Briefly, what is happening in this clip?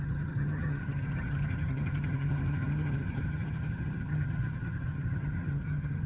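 Modified race car's engine running at low speed, heard from a camera on the hood beside the open air cleaner.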